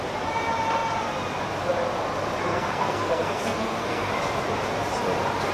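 Steady, loud background noise of a busy place, with indistinct voices talking in it.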